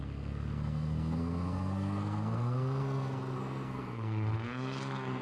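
Dodge Ram's Cummins turbo-diesel with a straight-pipe exhaust made of welded electrical conduit, pulling away under acceleration. The engine pitch climbs, drops at a gear shift about three seconds in, then climbs again and holds.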